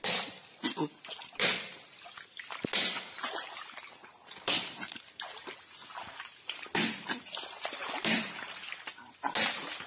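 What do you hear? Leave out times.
Steady chopping into the trunk of a sago palm.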